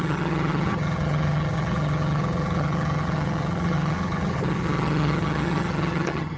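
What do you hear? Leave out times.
Rhinoceros XN08 mini excavator's engine running steadily, its pitch stepping up and down several times.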